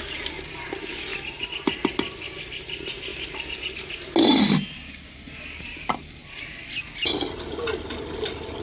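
Wooden spatula stirring and tapping potatoes and spinach in a clay cooking pot, then a clay lid set down on the pot with one loud clink about halfway through. The low sizzle of the curry drops while the lid is on and comes back when it is lifted near the end.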